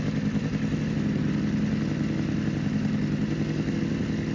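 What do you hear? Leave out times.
Ducati Panigale V4's V4 engine, on an aftermarket exhaust, idling steadily.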